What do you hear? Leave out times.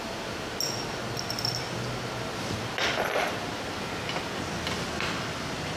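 Glass lab ware clinking and tapping: a dropper and test tubes knocking lightly against each other and the test-tube rack. There are about a dozen short clinks scattered through.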